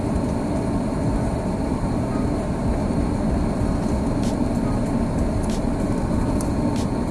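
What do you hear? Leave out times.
Steady cabin noise of an Airbus A340-600 in flight on descent: a continuous low rumble of engines and airflow heard inside the cabin.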